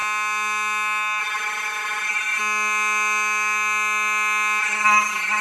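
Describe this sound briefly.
Simplex 4903-9219 mechanical fire alarm horn sounding continuously with a steady, very loud, buzzing hum.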